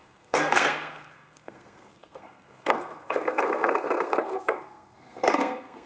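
Handling noise as a plastic spool of steel MIG wire is worked off the spool hub inside an HTP MIG 2000i welder's wire-feed compartment: a run of knocks, clicks and rattles, with a longer scraping rattle about three to four seconds in.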